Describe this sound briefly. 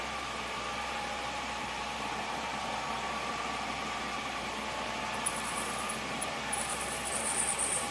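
Metal lathe running, its spindle turning an aluminium piston while a ground high-speed-steel tool plunges in to cut the O-ring grooves. The sound comes in four stretches that start and stop abruptly, with near silence between.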